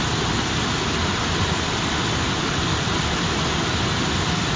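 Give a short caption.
A small stream spilling over a low rock step and around stones, with a steady, unchanging rush of splashing water.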